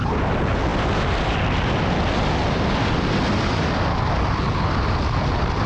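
Steady rush of wind buffeting the microphone, mixed with the road and tyre noise of a car driving along a paved street.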